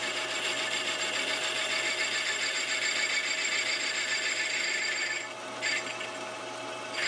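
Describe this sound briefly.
Metal lathe running, with a boring bar cutting a shallow recess in a spinning steel plate. A steady motor-and-gear hum goes on throughout, and a bright, ringing cutting sound rides over it in three stretches.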